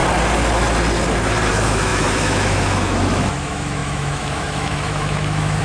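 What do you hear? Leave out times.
Tour bus diesel engine running under load as the bus climbs a hairpin bend, its rumble and road noise building to a peak mid-way.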